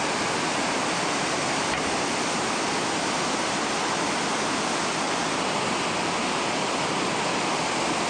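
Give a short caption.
Steady, loud rush of whitewater pouring over a seven-foot river waterfall and churning through the rapid below it.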